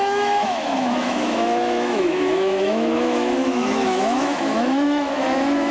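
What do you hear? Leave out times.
Several open-wheel dirt-track race car engines running together, their pitches rising and falling as the cars go into and out of the turns.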